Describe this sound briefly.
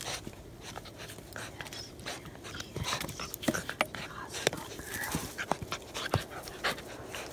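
German Shepherd puppy sniffing and panting close to the microphone, with small clicks and rustles as it noses at the phone.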